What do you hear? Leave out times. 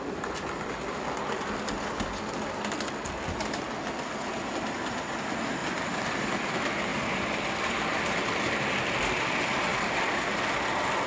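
Vintage O scale model trains running on metal three-rail track.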